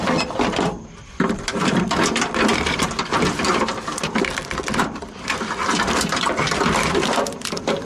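Wiring harness in corrugated plastic loom being pulled through a pickup cab's firewall: a continuous rattling, scraping and clicking as the loom, wires and connectors drag against the sheet metal, with a short pause about half a second in.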